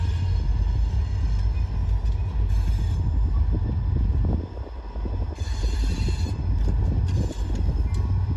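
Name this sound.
locomotive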